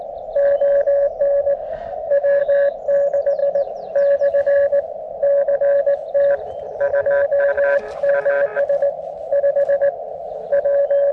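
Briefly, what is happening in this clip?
Morse code (CW) from a portable amateur radio transceiver: a single tone keyed on and off in dots and dashes.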